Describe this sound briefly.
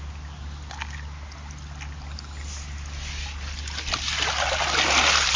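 Water running steadily through a concrete irrigation ditch while a long-handled net is worked in it to scoop out fallen leaves.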